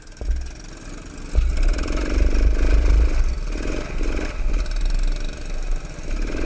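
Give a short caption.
Go-kart engine from on board the kart.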